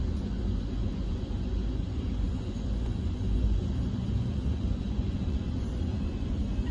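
GWR Class 800 bi-mode train's underfloor diesel engines running at close range: a steady low rumble with a faint steady whine above it.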